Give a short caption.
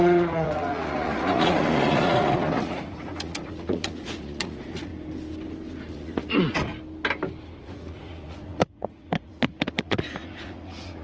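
A John Deere 7290R tractor's diesel engine runs steadily.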